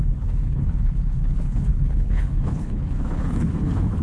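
Car engine and road noise heard inside the cabin while driving: a steady low drone.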